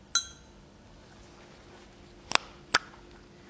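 A light clink with a brief ring, then two sharp clicks about half a second apart near the end: a small acrylic paint pot being picked up and its lid opened.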